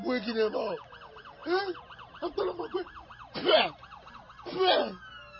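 Police siren in a rapid up-and-down yelp. A few short, muffled voices cut in over it, loudest about halfway through.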